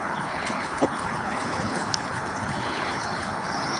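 Steady outdoor street background noise, with scattered faint clicks and a single sharp tap about half a second in.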